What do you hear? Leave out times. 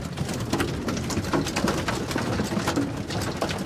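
Pea-sized hail and rain hitting the roof of a camper van, heard from inside: a dense, irregular patter of sharp ticks.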